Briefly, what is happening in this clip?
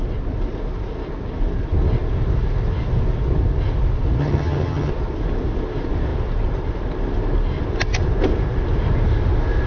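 Wind rumbling on a bicycle-mounted GoPro's microphone, together with the bike's tyres running on pavement.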